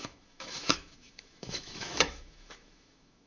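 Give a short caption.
Thin wooden strips handled and set down on a workbench, making a scatter of light wooden knocks.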